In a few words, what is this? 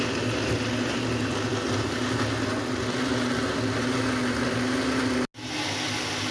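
blender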